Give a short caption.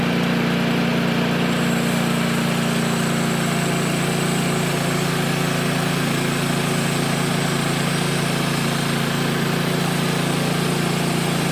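Woodland Mills HM130 Max portable bandsaw mill running at full throttle while its band blade saws a slab off a small log on the first cut, a steady engine sound with the blade cutting.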